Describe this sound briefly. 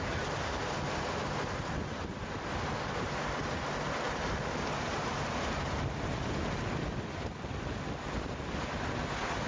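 Wind buffeting the microphone on a moving river boat, with a steady rush of water and the boat's engine running underneath.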